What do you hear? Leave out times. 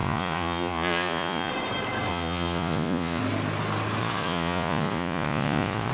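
Classic diesel trucks driving past with their engines running, and truck horns sounding several times over them.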